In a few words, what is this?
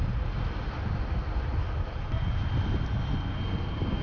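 rumble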